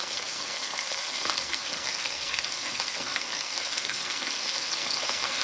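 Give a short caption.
Flour-coated chicken wings deep-frying in hot oil: a steady sizzling hiss flecked with small pops and crackles.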